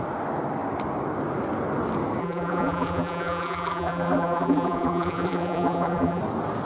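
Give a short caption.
Highway traffic noise: a steady roadside rumble.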